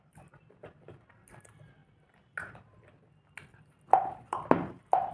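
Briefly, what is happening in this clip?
A person chewing a mouthful of black slate bar, crisp crunches close to the microphone.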